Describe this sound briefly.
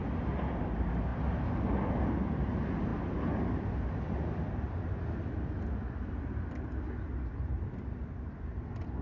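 Jet airliner engines rumbling through a takeoff roll and climb-out.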